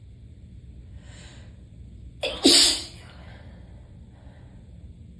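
A person sneezes once during a tickly sneezing fit: a faint inhale about a second in, then a quick catch of breath and a single loud sneeze a little before the middle, with another faint inhale near the end.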